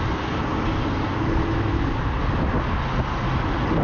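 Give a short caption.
Motorcycle riding through city traffic: the bike's engine running under a steady rush of road and wind noise on the microphone, with surrounding cars.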